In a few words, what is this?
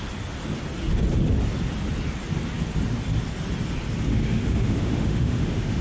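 thunderstorm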